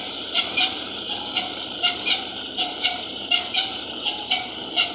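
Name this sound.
thresher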